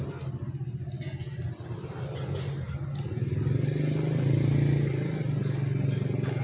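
Nearby motor vehicle engine running with a steady low hum, growing louder about halfway through and easing off near the end, over general street traffic noise.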